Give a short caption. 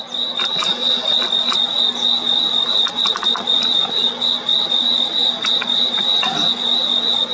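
Crickets trilling steadily, a high pulsing chorus that never breaks. Underneath runs a faint low hum, with scattered soft clicks.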